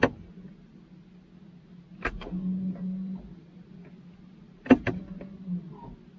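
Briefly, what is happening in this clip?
BMW i3 electric parking brake being worked.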